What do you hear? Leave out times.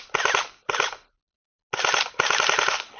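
Airsoft rifles firing on full auto.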